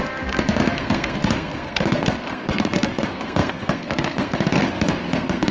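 A rapid, irregular string of loud, sharp cracks and pops, several a second, from the crowd in the stand.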